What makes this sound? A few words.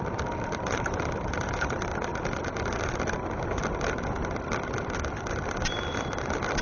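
bicycle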